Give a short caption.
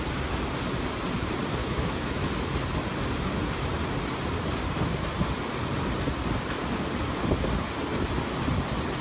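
Stern paddle wheel of the steamboat Natchez churning the river: a steady rush and splash of water.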